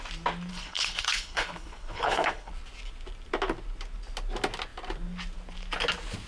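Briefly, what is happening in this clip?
Scattered clicks, knocks and rustles of hands handling equipment and wiring in a pickup truck's bed.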